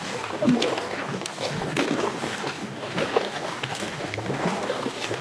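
Kayak paddle strokes: the blades dipping and pulling through river water, with irregular splashing and drips.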